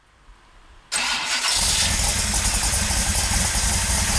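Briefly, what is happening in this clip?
Roush 427 cubic-inch stroker V8 of a Backdraft Cobra replica, exhausting through stainless side pipes.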